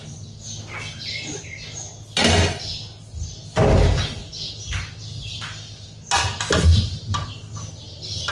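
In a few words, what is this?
spoon and pot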